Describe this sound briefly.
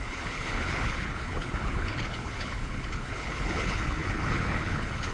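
Wind buffeting the microphone over the steady rush and splash of water along the hull of a Tanzer 22 sailboat under sail on a beam reach.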